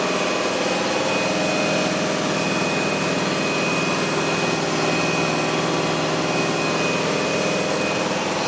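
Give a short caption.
Monsoon 410 6.2-litre V8 inboard engine of a Malibu Wakesetter 23 LSV running steadily while the boat is under way, heard through the open engine hatch.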